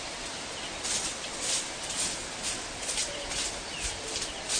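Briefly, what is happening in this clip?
A person working the forest floor by hand.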